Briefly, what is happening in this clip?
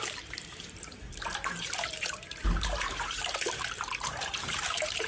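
Water in a basin splashing and pouring as a baby monkey is washed by hand, with water scooped up and poured over it in irregular splashes.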